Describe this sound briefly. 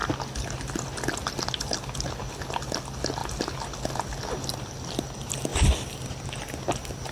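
A dog lapping and chewing a wet mash of blended banana and oriental melon from a wooden bowl: a steady run of small wet licks and smacks.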